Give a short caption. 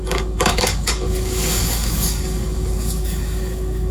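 Kitchen utensils and dishes clinking and knocking now and then, with two stretches of soft hiss, while eggs, powdered milk and sugar are readied for French toast batter. A faint steady hum runs underneath.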